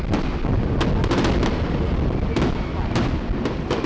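Aerial fireworks display: shells bursting in quick succession, each a sharp bang or crack, over a constant heavy low rumble. The bangs come in clusters, about a second in and again from past halfway to near the end.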